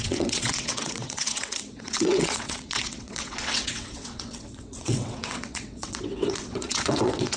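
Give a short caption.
Foil Pokémon booster-pack wrapper being torn and crinkled by hand in irregular crackles.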